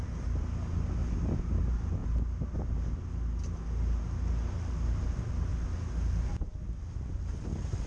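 Wind buffeting the microphone over the steady low drone of a sportfishing boat running under way, with the rush of sea water along the hull.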